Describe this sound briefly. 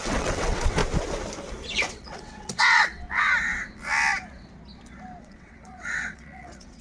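House crows cawing.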